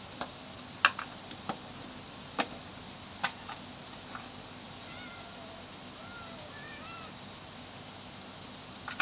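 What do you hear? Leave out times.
Outdoor background with a low steady hum and a high steady insect-like buzz.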